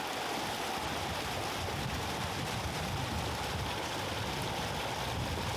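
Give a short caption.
Fast mountain river rushing, a loud, steady roar of water.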